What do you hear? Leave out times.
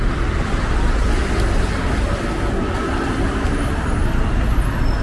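Steady road traffic noise as cars drive past on a city street, a continuous low rumble with no single loud event.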